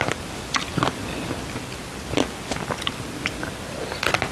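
Bites and chewing on a pink ruby-chocolate Magnum ice cream bar: a handful of short sharp cracks and mouth clicks from the chocolate shell, the loudest pair just after four seconds in.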